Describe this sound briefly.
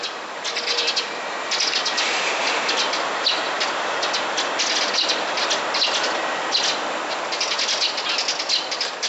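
Outdoor ambience of many short, high bird chirps over a steady background hiss.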